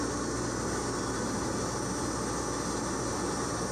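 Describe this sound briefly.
Peerless HS28HD triple roller bar dough mixer running empty, its drive humming steadily as the bowl tilts.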